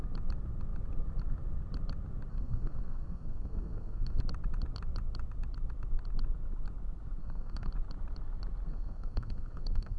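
Wind buffeting the microphone of a moving scooter, with irregular light clicking and rattling, thickest about halfway through and again near the end.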